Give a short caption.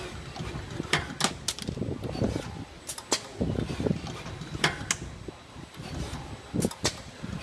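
ZX-250 spring forming machine running its cycle, forming spiral springs.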